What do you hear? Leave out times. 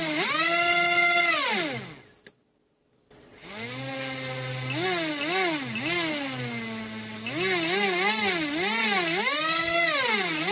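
Tiny 2g Hextronik 7700kv brushless motor on a Supermicro 3.5A ESC running BLHeli firmware, whining up and down in pitch as the throttle is blipped over and over, answering the stick quickly.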